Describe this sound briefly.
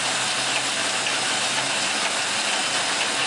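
Envelope window patching machine running at speed, feeding and stacking paper envelopes: a steady, even hissing machine noise with no break.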